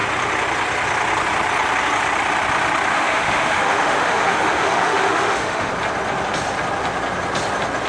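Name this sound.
truck engine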